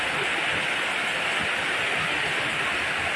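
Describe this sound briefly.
Heavy rain falling steadily, a dense even hiss of downpour.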